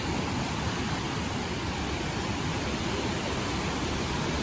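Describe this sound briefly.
Steady rushing of the Niagara River's class 6 whitewater rapids: an even, continuous roar of churning water that holds its level throughout.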